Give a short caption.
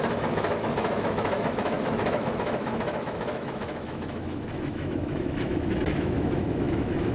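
Rail motorcar (Fairmont speeder) clattering over rail joints and a switch: a fast, irregular run of sharp clicks.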